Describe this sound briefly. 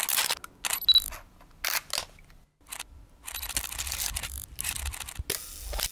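A run of sharp clicks and snaps.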